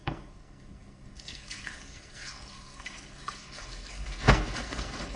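Water running and splashing into a pot to cover the vegetables, starting about one and a half seconds in, with a short click near the start and a sharp knock about four and a half seconds in.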